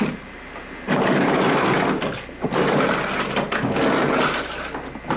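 Plastic toys and blocks clattering and rattling in several bursts as a toddler rummages through a plastic toy bin.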